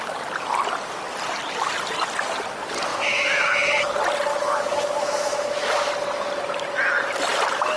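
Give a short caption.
Lake-water ambience: water lapping and trickling, with scattered small splashes and knocks.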